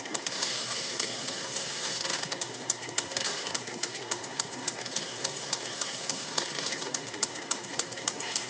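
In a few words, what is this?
metal lathe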